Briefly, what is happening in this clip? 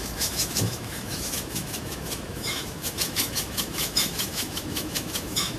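Black pepper being ground over a bowl.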